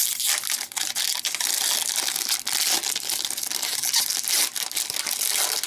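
Wrapper of an Upper Deck hockey card pack being torn open and crinkled by hand, a dense crackle that dies down near the end as the cards come out.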